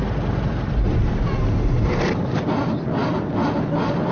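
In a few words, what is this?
thud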